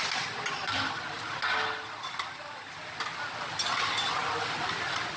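Metal spatulas clicking and scraping against a large steel pan as gajar halwa is tipped in and worked, with one louder knock about one and a half seconds in.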